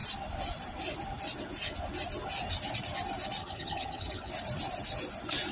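Quick repeated scratching or rubbing strokes, several a second, growing denser and louder through the second half and ending with one louder stroke.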